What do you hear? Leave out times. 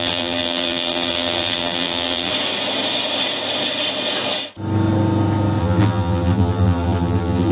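Metal lathe turning a bar of aluminium bronze, the tool cutting with a steady high hiss.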